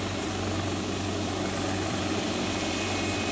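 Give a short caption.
Leonardo AW139 helicopter's twin turboshaft engines and rotors running steadily as it taxis on the ground, with a steady high turbine whine over the rotor noise.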